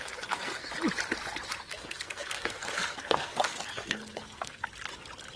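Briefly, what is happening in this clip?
Muddy water splashing and sloshing as a plastic mesh basket is scooped through a shallow channel, with water streaming and trickling out through the mesh.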